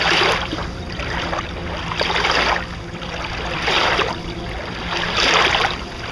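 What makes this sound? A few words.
water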